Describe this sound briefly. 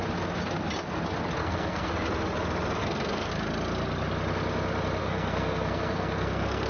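Old tractor engine running steadily while driving, heard from inside the cab, its pitch shifting slightly now and then.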